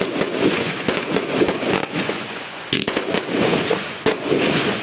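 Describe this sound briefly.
Espada Palm Display Box compound firework cake firing continuously, with rapid shots and bursts amid dense crackling.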